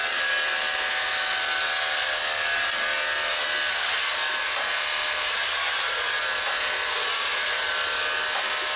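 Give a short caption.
Electric hair clippers running with a steady buzz while shaving a head.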